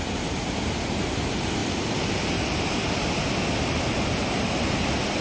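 Water pouring through a dam's open spillway gates and crashing down below: a loud, steady rush of falling water.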